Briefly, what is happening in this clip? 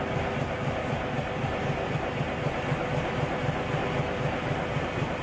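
Flexo printer slotter die-cutter for corrugated cartons running at speed, feeding board sheets from the stack: a loud, steady machine din with a fast, even low thumping beat and a steady hum over it.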